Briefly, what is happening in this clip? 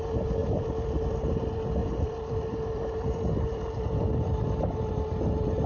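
Razor E200 electric scooter under way.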